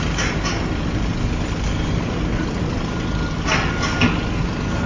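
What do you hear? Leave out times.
A parked fire engine's diesel engine idling steadily.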